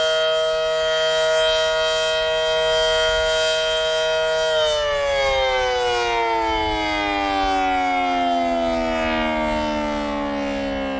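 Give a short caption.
Federal Signal SD-10 single-phase rotating outdoor warning siren holding the steady chord of its one-minute alert.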